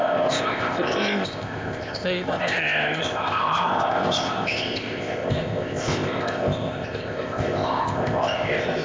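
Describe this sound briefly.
Indistinct chatter of volleyball players echoing in a large gymnasium, with scattered short thuds such as balls bouncing on the hardwood floor.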